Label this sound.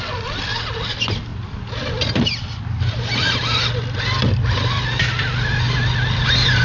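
motor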